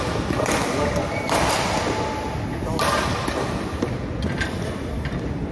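Badminton rackets striking a shuttlecock in a rally: a handful of sharp strikes a second or so apart, the loudest about one and a half seconds in and again about three seconds in, each ringing on in a large echoing hall.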